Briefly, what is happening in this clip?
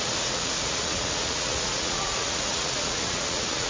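A waterfall pouring steadily: a continuous, even rush of falling water.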